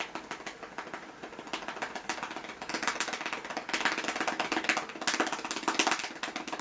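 A hand patting a long-haired cat's rump in quick, repeated pats: an even rapid rhythm that grows louder about three seconds in.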